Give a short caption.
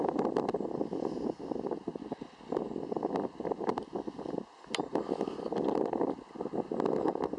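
Wind buffeting the camera microphone: a loud, gusting rumble that rises and falls unevenly.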